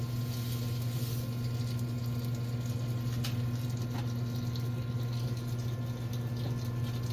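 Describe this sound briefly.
Egg patties and toast frying on a flat griddle, with a faint sizzle over a steady low hum.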